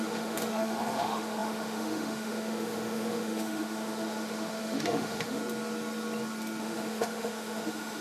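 A steady electrical hum, several tones held together with some switching on and off, with a few faint ticks over it.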